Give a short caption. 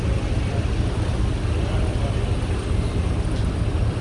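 Steady low rumble of a river ferry under way, its engine droning beneath wind buffeting the microphone.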